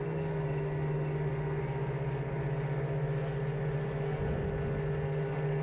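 Model boat's drive motors and propellers running steadily under way, heard from on board as a constant hum with a held higher whine above it.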